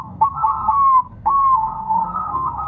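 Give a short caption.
Several zebra doves (perkutut) cooing at once, their strings of short, quick coo notes overlapping in a busy chorus.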